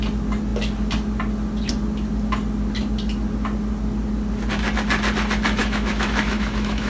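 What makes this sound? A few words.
plastic bag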